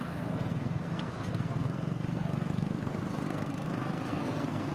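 Motorbike engine idling steadily, a low even hum.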